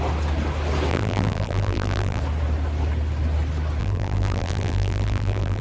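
Sea water washing and splashing against a rock breakwater as a hooked fish thrashes at the surface near the rocks, with a steady low rumble underneath.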